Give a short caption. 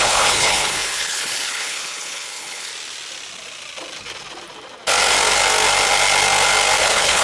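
Makita jigsaw cutting into a wooden board in three bursts, its motor winding down after each stop.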